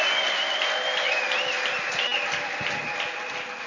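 Congregation clapping and applauding, with a high, wavering tone held above the clapping; the applause dies down toward the end.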